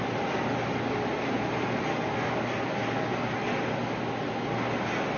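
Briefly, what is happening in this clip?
Steady, loud machinery drone with a constant low hum and a fainter steady tone above it, unchanging throughout: running ventilation plant machinery.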